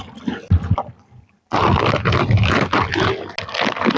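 Irregular crinkling and scraping as achar (pickle) is scooped and added into a pot of beef korma, starting after a short silent gap in the first second and a half.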